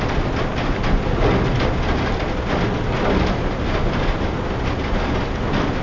Soundscapes > Indoors
Ambient recording with rain. While recording I stand in the middle of the room and the microphone points on the closes window. Ambience of rain and room tone. Zoom F3 Rode NTG 5
roomtone, rain